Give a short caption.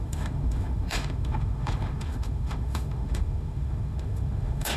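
Small screwdriver working screws out of the underside of a Lenovo ThinkPad T60 laptop: scattered light clicks and scrapes of tool and screws against the case.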